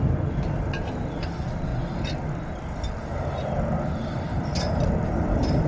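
Scattered light metal clicks and taps as a caliper bolt, nut and 9/16 wrench are handled at a disc brake caliper bracket, over a steady low background rumble.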